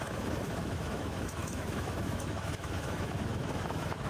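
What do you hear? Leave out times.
Steady rumble and wind noise of a moving vehicle, heard from out in the open on board, with voices talking faintly over it at times.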